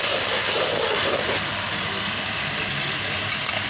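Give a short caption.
Sliced garlic frying in hot oil in a metal wok.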